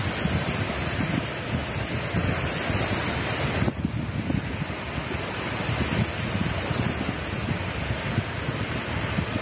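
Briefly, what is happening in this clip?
Small sea waves breaking and washing onto a pebble beach in a steady surf, with wind buffeting the microphone as a low rumble.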